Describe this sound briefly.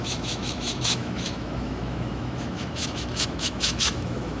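Aerosol antiseptic wound spray going off in short hisses, dabbed onto a kitten's bitten ear.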